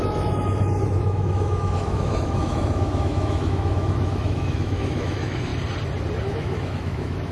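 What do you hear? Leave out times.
Loaded freight train of covered hopper cars rolling by, a steady clatter of wheels on rail.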